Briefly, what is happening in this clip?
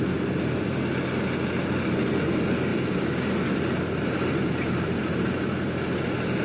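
Yanmar mini excavator's diesel engine running at a steady drone as the machine digs.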